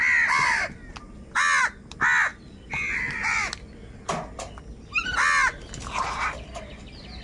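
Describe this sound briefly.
A flock of house crows cawing over and over while crowding round food.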